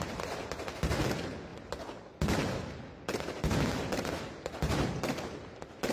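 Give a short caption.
Night mascletà pyrotechnics: dense firecracker crackling.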